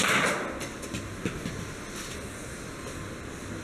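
An arrow striking a rolling disc target with one sharp thud, followed by a few lighter knocks within the next second or so.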